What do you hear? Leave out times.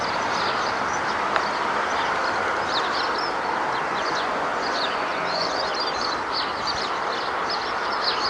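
Distant English Electric diesel locomotive engine running.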